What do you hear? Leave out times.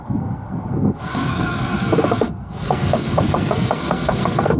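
Cordless drill-driver run in two short bursts, each a steady high whine.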